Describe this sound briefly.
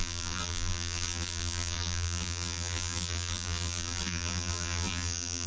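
Soft Norton waterstone rubbed side to side on wet 320-grit wet-and-dry sandpaper over a shaping plate.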